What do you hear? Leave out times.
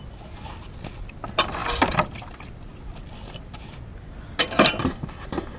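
Dishes being washed by hand.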